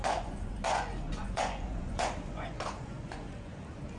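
Metal-shod hooves of a cavalry horse striking the stone floor of its sentry box: about six sharp, ringing clops, roughly one every half second, stopping a little after three seconds in. The horse is shifting and stepping restlessly in place.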